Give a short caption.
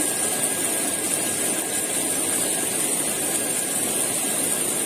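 Steady wash of noise from moving pond water, with a faint, constant high-pitched tone above it.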